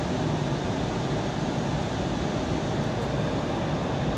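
Steady cabin noise inside an Airbus A320 in flight: an even rush of engines and airflow, heavy in the low end, with no change.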